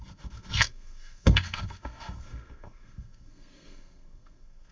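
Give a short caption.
Hand work on a thin wooden board: irregular rubbing and rasping scrapes with short knocks now and then, as tools and the board are handled.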